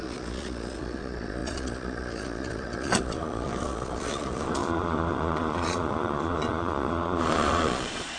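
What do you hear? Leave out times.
Gas canister camping stove burner running with a steady hiss.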